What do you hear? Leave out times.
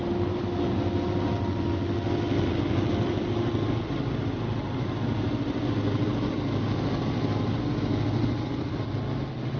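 Several EMD diesel-electric locomotives passing close by, their engines working hard under load as they haul a fully loaded grain train up a steep 1 in 52 grade. The engine note shifts a few times as one locomotive after another goes by.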